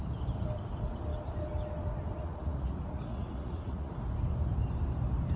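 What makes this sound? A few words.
songbird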